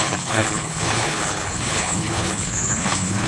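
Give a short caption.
Electric RC helicopter (Beam E4 with a Scorpion brushless motor) flying 3D aerobatics: the motor's whine and the rotor blades' whoosh rise and fall in pitch with each manoeuvre.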